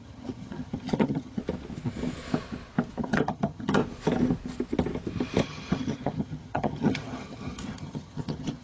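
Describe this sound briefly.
Hands and a screwdriver working on the water pump's hose fittings inside a wooden compartment: a long run of irregular knocks, clicks and rubbing, with a low steady hum under it for most of the first two-thirds.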